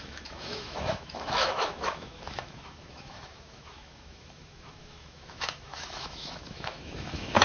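Rustling and small clicks as a purse is handled and opened to take money out, in scattered bursts with a sharper click near the end.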